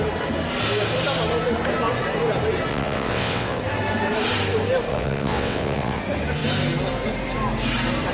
Villavicencio, Meta, Colombia - Mercados Campesinos 7 Marzo 2015
Ambientes Sonoros en los Mercados Campesinos que tienen lugar cada quince días en el polideportivo del barrio La Esperanza séptima etapa.
March 2015